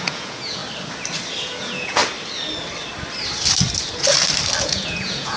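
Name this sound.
bird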